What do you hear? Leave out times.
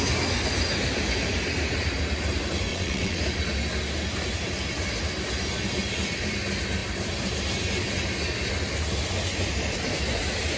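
Freight cars of a long mixed manifest train rolling slowly past: a steady rumble of steel wheels on rail with clickety-clack wheel clatter.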